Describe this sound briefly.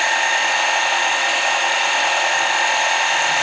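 Milling machine spindle driving a 5/8-inch end mill through a steady cut, milling a flat on the tang of an MT3 taper arbor under flood coolant. It makes an even whine with several steady high tones.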